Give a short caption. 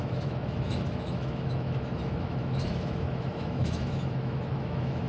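Steady cabin noise of a vehicle cruising at highway speed: a low engine drone and road noise, with a faint steady whine above it and a few light rattles.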